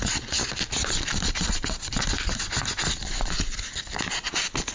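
1500-grit abrasive paper rubbing in quick, short, scratchy strokes on a small steel Necchi Supernova tension disc. It is sanding out a tiny indentation in the steel so that the thread will not hang up in it.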